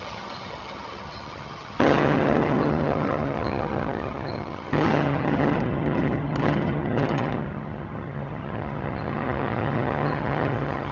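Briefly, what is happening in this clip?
Explosive demolition of a high-rise tower block of flats.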